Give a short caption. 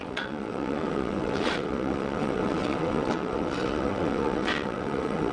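Power hammer running in a rapid, steady clatter of blows, drawing out a red-hot sword billet between its dies. Occasional sharper clanks stand out.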